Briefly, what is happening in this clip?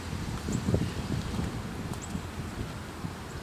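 Soccer ball dribbled on grass.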